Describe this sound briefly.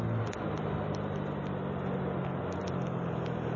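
Honda Vario 125 scooter's single-cylinder engine running under throttle while riding.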